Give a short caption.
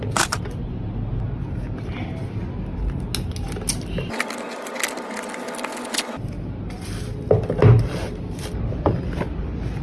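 Hands handling a cardboard smartwatch box and its packaging on a tabletop: scattered taps, knocks and clicks.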